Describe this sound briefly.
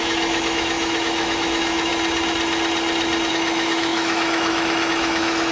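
Vonder MPA1010 airless paint sprayer's electric motor and pump running steadily at full speed: a loud, even hum with a faint high whine above it.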